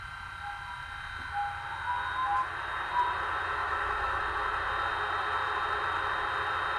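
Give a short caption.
Sound decoder of a Roco H0 Vectron (BR 193) model electric locomotive, heard through its small onboard speaker, playing the standstill operating sound.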